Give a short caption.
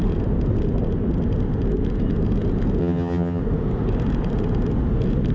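Steady low rumble of a moving bicycle ride: wind buffeting the bike-mounted camera's microphone and tyre noise on the paved path, with road traffic running alongside.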